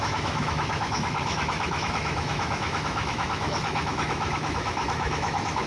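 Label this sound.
engine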